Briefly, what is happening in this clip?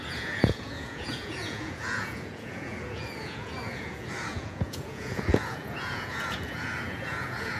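Birds calling continuously in a chorus of short, harsh calls.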